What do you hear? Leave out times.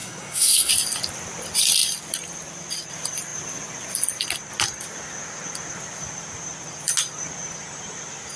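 Footsteps through storm-felled brush: twigs and dry branches crackling and snapping underfoot in irregular clusters.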